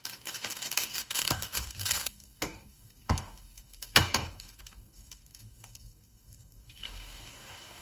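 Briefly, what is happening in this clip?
Egg-battered perilla leaf pancakes (kkaennip-jeon) being laid into a hot oiled pan with metal tongs: scattered clicks and knocks of the tongs, two of them sharp and loud.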